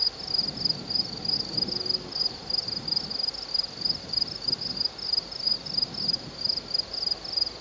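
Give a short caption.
Insects chirring in a fast, steady, pulsing high trill.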